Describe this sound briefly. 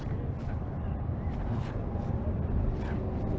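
Wind and handling rumble on a dog-mounted action camera as the dog runs across grass.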